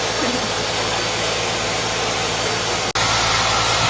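Pet grooming force dryer blowing air through its hose onto a dog's coat: a steady rushing noise over a low motor hum, which cuts out for an instant about three seconds in.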